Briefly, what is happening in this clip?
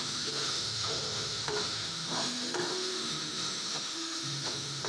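Sliced onions, green chillies and curry leaves sizzling in hot oil in an aluminium kadai as they sauté until soft.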